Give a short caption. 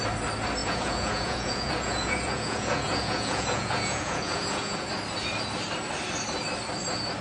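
Zoomlion crawler bulldozer pushing rock and dirt: its diesel engine runs under load while the steel tracks grind and squeal.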